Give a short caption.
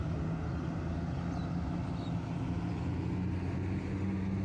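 Diesel engine of a Hino coach bus running as it drives slowly by at close range, a low steady engine note growing stronger as it comes past.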